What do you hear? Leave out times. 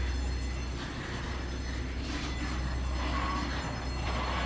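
Passenger boarding bridge (jet bridge) being driven up to an airliner's door: a steady low drone and rumble of the moving bridge.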